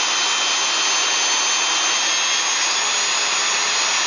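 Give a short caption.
Festool TSC 55 REB cordless track saw cutting across the bottom of a pine door along its guide rail.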